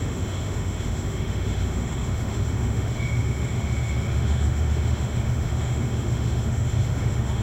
El Maestro, Monte Caseros, Corrientes, Argentina - Tren fantasma
Grabado a medianoche, desde la ventana de un hotel donde me encontraba hospedada por un trabajo temporario, es del 2013. Hasta ahora no tengo una explicación lógica de por qué suena esto de esta manera. Lo llamé tren fantasma porque es lo más verosímil que encontré. Lamento que la ubicación no sea exacta pero no recuerdo el nombre del hotel, igualmente era en el centro del pueblo. 2.0 Zoom H4N mics incorporados
15 January 2013